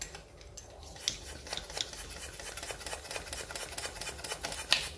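Fingers rubbing a patch onto a rubber scooter inner tube to seal a puncture, in a quick run of scratchy strokes that begins about a second in and is loudest near the end.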